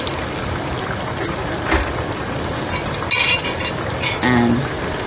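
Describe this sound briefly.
Pieces of seasoned goat meat sizzling in a hot stainless steel pan, with a few sharp metal clinks of pot and utensils against it.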